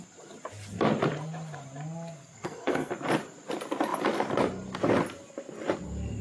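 Tools and a hard plastic tool case clattering and knocking as they are packed away, in a string of short irregular knocks.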